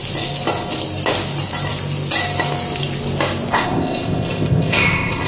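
Sliced garlic sizzling steadily in a little oil in a metal wok. A metal spatula scrapes and knocks against the pan about half a dozen times, and each knock leaves a brief metallic ring.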